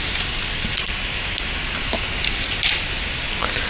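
A few scattered computer keyboard key presses and clicks, sparse and faint, spread across the few seconds.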